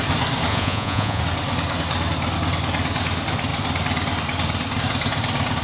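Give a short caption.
2006 Harley-Davidson Dyna Street Bob (FXDBI) with its fuel-injected Twin Cam 88 V-twin idling steadily through the stock exhaust.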